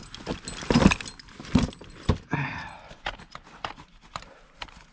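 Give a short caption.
An ice climber's metal hardware clinking and jangling, with many sharp, irregular knocks and scrapes as ice tools and crampons strike ice.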